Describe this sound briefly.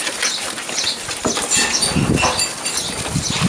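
Puppies playing and wrestling on hay and wooden boards: scuffling and sharp knocks.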